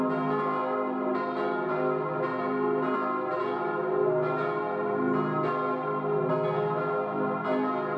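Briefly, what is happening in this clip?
A peal of church bells, cast in 1897 by the Rüetschi foundry and tuned c', es', f' and as', ringing together from the church tower. The strokes overlap steadily, one after another, with no pause.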